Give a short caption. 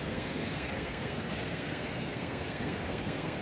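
Steady rush of flowing river water, an even hiss with no breaks.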